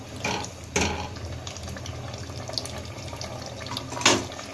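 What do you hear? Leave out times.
Chicken in a tomato-yogurt gravy bubbling and sizzling in an aluminium pot, with a few sharp knocks of the spatula against the pot.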